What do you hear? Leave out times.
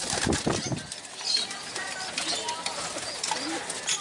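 Domestic pigeons cooing in a loft, with a few dull thumps.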